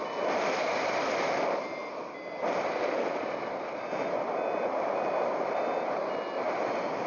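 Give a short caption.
Airflow rushing over the microphone of a paraglider in flight, a steady noise that dips briefly a few times, with a variometer's short beeps at shifting pitch over it, the sign of climbing in a thermal.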